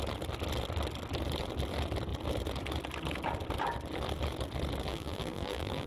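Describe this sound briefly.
Steady low rumble and wind buffeting the microphone during a fast ride along a gravel forest track.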